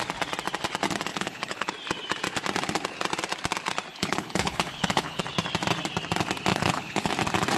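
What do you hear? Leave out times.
Sanseverese-style ground fireworks battery firing: a dense, unbroken rapid-fire crackle and banging of firecrackers and low bursts, steady in loudness throughout.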